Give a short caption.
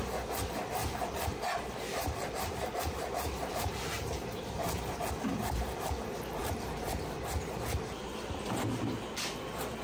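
Rapid repeated scraping strokes during food preparation, with scattered sharper knocks.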